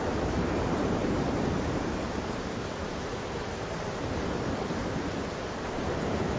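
Thunderstorm ambience: a steady rushing noise that swells louder about half a second in and again around four and a half seconds in.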